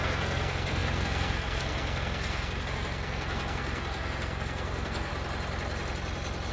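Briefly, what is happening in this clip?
A vehicle engine running steadily.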